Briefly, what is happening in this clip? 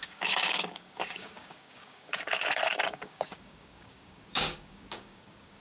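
Handling and assembly noises of small lamp parts: irregular clicks, rattles and short scrapes of metal and plastic pieces, with a few louder scraping bursts.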